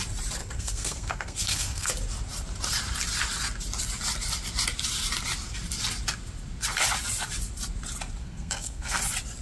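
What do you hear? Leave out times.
Paper ephemera being handled by hand: tags, old photographs and paper scraps rustling and sliding against each other and being set down on a tabletop. The sound is faint.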